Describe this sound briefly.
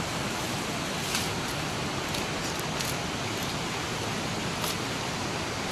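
Leafy branches rustling, with a few faint light cracks of twigs, as a long green stick is pulled out of a bush and trimmed with a blade. Under it runs a steady rushing hiss.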